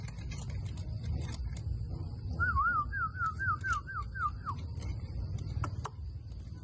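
A dog eating from a plastic tub, its chewing and the tub making scattered sharp clicks. About two and a half seconds in, a high warbling call of about eight quick repeated notes sounds over it for about two seconds. A steady high-pitched whine runs in the background.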